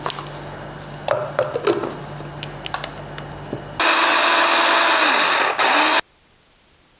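Small kitchen food processor running in one loud, steady burst of about two seconds, processing dry barley-and-oat porridge mix or pecans, then cutting off abruptly. Before it come a few light clicks and knocks of kitchen items being handled.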